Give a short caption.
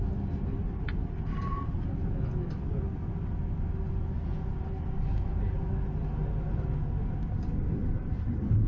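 Hyderabad Metro Rail electric train running along the elevated track, heard inside the carriage as a steady low rumble.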